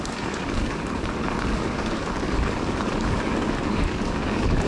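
Mountain bike riding over a dirt trail: a steady rush of tyre and rattle noise with a deep rumble, without a break.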